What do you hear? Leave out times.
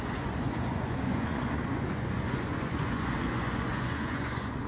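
Steady road traffic on a wet road.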